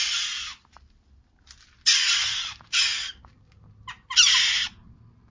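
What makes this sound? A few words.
jackdaw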